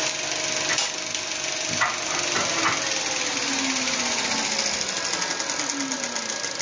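Cinemeccanica Victoria 5 35mm film projector running, a steady rapid mechanical clatter from its film-transport mechanism.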